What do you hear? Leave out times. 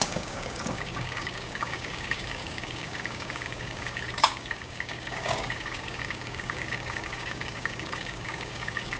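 Chicken wings deep-frying in a saucepan of hot oil, a fresh batch just dropped in: a steady bubbling sizzle full of crackling pops.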